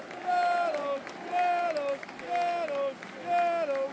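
Football crowd chanting in unison: a held note falling to a lower one, repeated about once a second, with hand-clapping between the calls.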